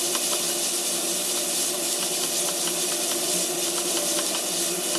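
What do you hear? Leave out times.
Chopped onions sizzling in hot oil with cumin seeds in a nonstick pan.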